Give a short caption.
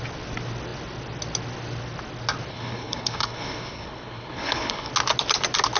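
Typing on a computer keyboard in several short runs of rapid keystrokes.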